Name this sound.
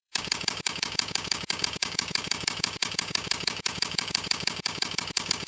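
keyboard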